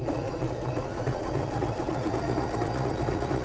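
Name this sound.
sewing machine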